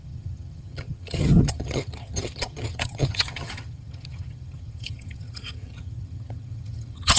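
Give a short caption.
Slime being squeezed and pressed by hand: first a soft pink strawberry-shaped squishy.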